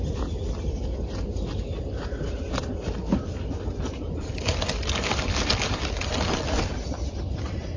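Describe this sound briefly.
Chickens clucking faintly.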